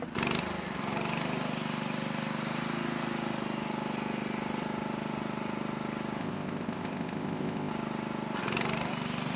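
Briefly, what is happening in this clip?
Small portable petrol generator engine running steadily.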